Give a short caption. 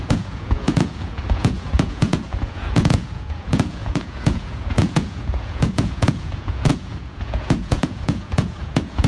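Fireworks finale.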